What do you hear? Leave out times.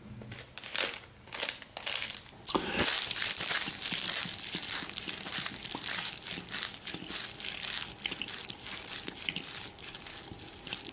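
Crumpled plastic wrapper and tissue crinkling as they are squeezed and handled.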